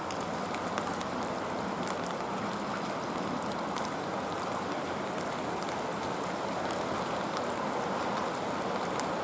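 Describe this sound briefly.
Steady rushing wind noise on the microphone over harbour water, an even hiss with no engine note or other distinct sound standing out.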